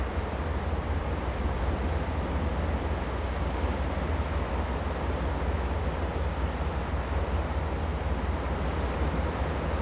蛤板灣, Hsiao Liouciou Island - At the beach
Sound of the waves, At the beach
Zoom H2n MS +XY